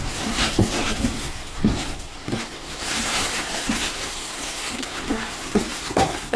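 Thin plastic bag rustling and crinkling as it is handled and pulled open, with a couple of sharp knocks near the end.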